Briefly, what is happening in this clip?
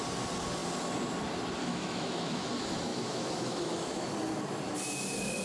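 Keihan 2600-series electric train pulling into an underground station platform and slowing.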